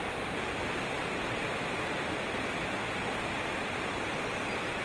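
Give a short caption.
Mountain stream running over rocks in shallow rapids: a steady, unchanging wash of water.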